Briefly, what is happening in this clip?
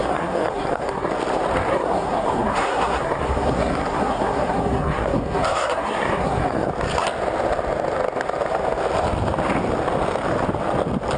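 Skateboard wheels rolling over concrete and paving: a steady, loud rolling rumble, broken by occasional sharp knocks.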